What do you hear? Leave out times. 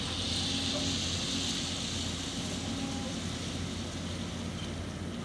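Rail work-train machinery at a side-tipping ballast wagon.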